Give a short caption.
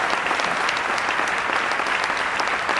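A large audience applauding: dense, steady clapping that breaks out suddenly and keeps going without letting up.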